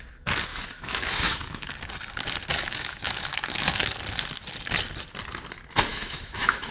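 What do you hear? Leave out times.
Plastic building bricks poured out of their bags, clattering into a cardboard box.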